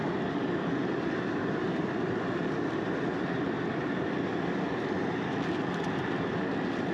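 High-pressure propane burner under a large crawfish boil pot, burning steadily with an even rushing noise as the seasoned water heats toward a boil.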